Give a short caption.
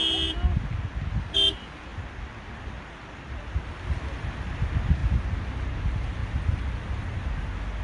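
Rough outdoor field audio: wind buffeting the microphone and indistinct voices, with abrupt jumps in the sound where the footage is cut.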